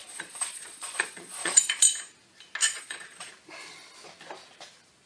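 Metal clanks, knocks and scrapes as a replacement A/C compressor is shifted into its mounting bracket on the engine, with a short run of bright ringing metal hits about one and a half seconds in.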